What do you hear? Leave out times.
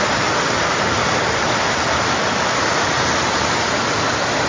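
Heavy tropical rain pouring down in a steady, even hiss.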